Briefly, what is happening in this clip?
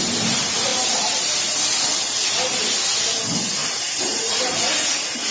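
A steady, high-pitched hiss that runs without a break, with faint voices underneath.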